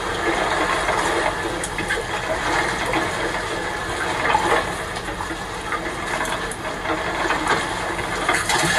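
Sea water lapping and splashing around a drifting log raft: a steady wash with small splashes scattered through it.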